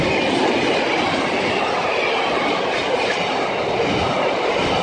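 Container freight train's wagons rolling past, steel wheels running on the rails in a loud, steady rumble.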